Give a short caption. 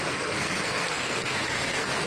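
Shallow creek water running steadily over rocks, with a few small clicks and knocks.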